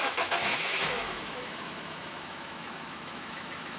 Sound effects > Vehicles
Citroen C4 engine turning over and starting. Recorded with my phone.